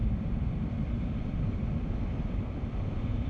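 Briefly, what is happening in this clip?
Wind rushing over the camera microphone in paraglider flight: a steady, deep buffeting rumble.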